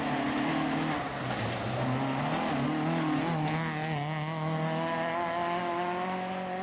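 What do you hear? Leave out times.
Peugeot 106 rally car engine at high revs as it passes close by on a forest stage.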